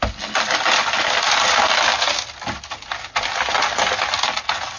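Chunky aroid mix of bark pieces and perlite crunching and rattling as a root ball is worked out of a small plastic pot, loose chunks falling into a plastic tray. It is busiest in the first half and thins out towards the end.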